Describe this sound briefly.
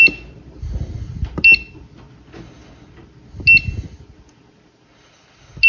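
Hyperion EOS 0606i hobby battery charger beeping at each key press while being set to discharge NiCd cells.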